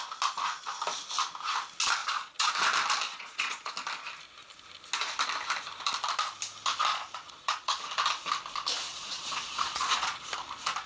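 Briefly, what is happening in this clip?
Dog working a Nina Ottosson plastic treat puzzle: hard plastic lids knocking and clattering against the board and the wooden floor as it noses them off the treat wells, in a rapid irregular string of clicks with short pauses.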